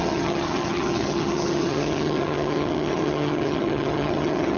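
Aquarium aeration running steadily: the air pump's hum with the hiss of bubbles streaming from air stones.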